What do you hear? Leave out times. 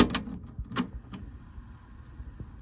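Sharp mechanical clicks of a TEAC W-350 cassette deck's transport buttons and tape mechanism being worked.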